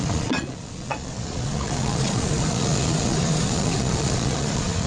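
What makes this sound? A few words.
kitchen noise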